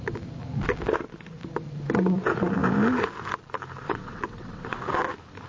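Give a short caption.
Rustling and scraping of loose bedding in a gecko tank as a hand moves through it, with scattered sharp clicks from handling.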